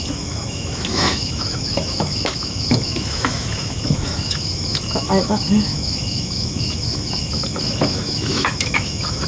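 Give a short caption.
Night insects chirping in a steady, high, evenly pulsing chorus, with scattered sharp clicks and clinks from plates and cups at the table.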